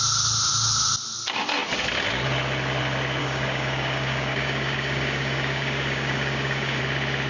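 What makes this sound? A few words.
sawmill engine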